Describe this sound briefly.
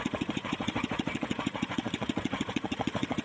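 Engine of a small wooden outrigger fishing boat running steadily, with a fast, even beat.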